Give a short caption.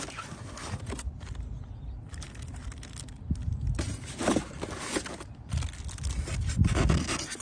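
Parts of a metal detector being handled and lifted out of a foam packing insert: irregular rustling and crinkling of plastic packaging and scraping against the foam, with scattered clicks and knocks.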